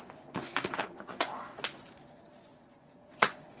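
A large folded paper poster being unfolded by hand, with a string of short rustles and crinkles in the first two seconds and one sharp snap of the paper near the end.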